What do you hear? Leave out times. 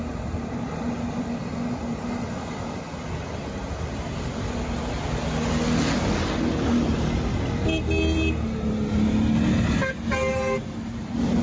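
Off-road vehicle's engine running steadily while driving.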